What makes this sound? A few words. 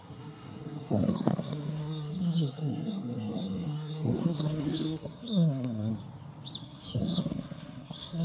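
dog snoring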